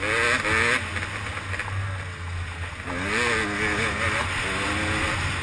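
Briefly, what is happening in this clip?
Trail dirt bike engine heard from the rider's seat, the revs climbing and falling over and over as the throttle is worked on a hill track.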